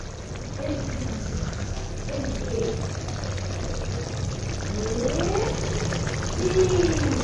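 Thick chicken gravy simmering in an open pan, bubbling steadily with many small pops.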